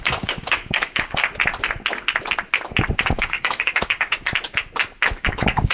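A small audience applauding, with single hand claps standing out in a dense, even patter.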